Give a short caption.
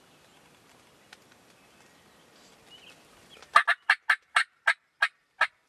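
Wild turkey calling.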